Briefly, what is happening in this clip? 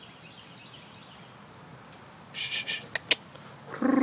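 A quick run of sharp clicks.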